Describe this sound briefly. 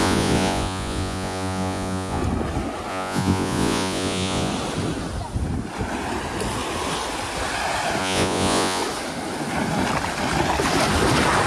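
Sea waves breaking and washing up a sandy shore.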